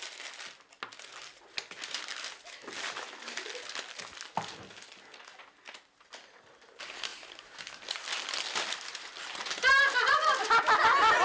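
Crumpled paper crinkling and crackling as paper balls are handled and smoothed open. Loud voices break in near the end.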